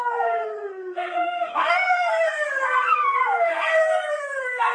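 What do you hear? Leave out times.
A man and a brown poodle-type dog howling together.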